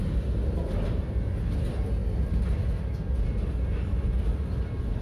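Freight train cars, empty centerbeam flatcars, rolling past: a steady low rumble of steel wheels on the rails.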